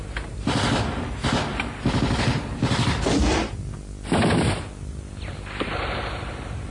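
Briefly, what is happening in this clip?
Assault-rifle gunfire: a string of loud shots and short automatic bursts at irregular intervals.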